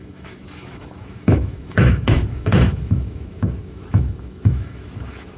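A series of knocks and thumps, about two a second, starting about a second in, loudest near the start and growing fainter.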